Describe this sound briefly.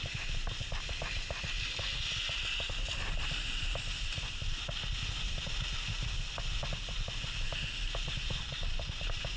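Skis sliding over groomed snow: a steady scraping hiss dotted with many small clicks and chatter, over a low rumble of wind buffeting the camera's microphone.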